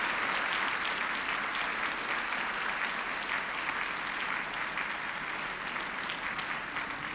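A large seated audience applauding, many hands clapping together, the applause slowly dying down.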